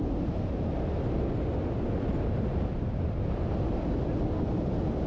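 Steady wind noise on the microphone, with water rushing past a moving motorboat and its motor running underneath.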